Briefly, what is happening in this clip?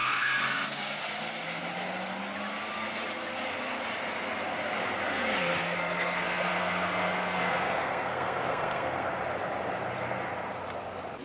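Drag-racing cars at full throttle down the strip, their engines revving up and stepping in pitch as they shift.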